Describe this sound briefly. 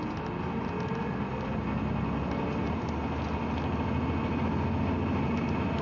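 Detroit Diesel Series 60 diesel engine of a 2003 MCI D4500 coach, heard from on board while it drives.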